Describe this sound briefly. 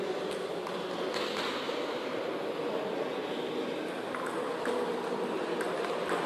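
Celluloid-type table tennis ball clicking sharply off bats and bouncing on the table in short rallies, with gaps between points, over a steady background murmur of a large hall.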